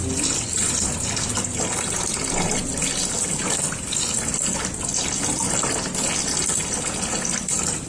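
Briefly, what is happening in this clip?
Alcohol poured in a thin, steady stream from a plastic bottle into a plastic basin of lye-and-oil soap mixture, splashing and trickling into the liquid.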